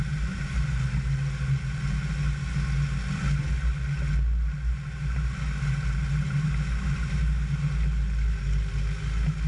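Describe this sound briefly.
Vehicle driving along a muddy dirt track: steady engine drone under a heavy low rumble, with no break.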